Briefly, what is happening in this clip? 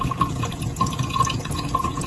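A thin stream of water trickling from a tap, with many quick wet ticks and splashes as two cats lap at the stream with their tongues.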